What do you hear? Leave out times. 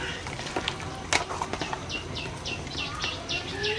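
A ladle stirring soup in an aluminium pot.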